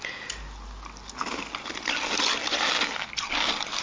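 A person chewing a spoonful of Toast Crunch cereal soaked in almond milk, with soft, irregular crunching that starts about a second in.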